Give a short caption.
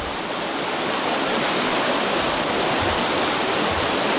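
Shallow river running over stones: a steady rush of water.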